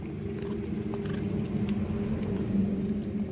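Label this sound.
engine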